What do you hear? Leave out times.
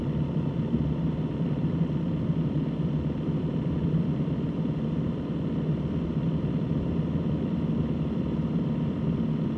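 Motorcycle engine running steadily at a constant cruising speed, mixed with wind and road noise, inside a road tunnel.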